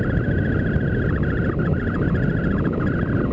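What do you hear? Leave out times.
Motorcycle riding at speed: a loud, steady rush of wind and road noise with a higher wavering whine over it.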